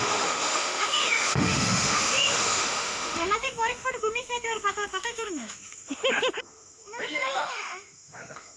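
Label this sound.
firework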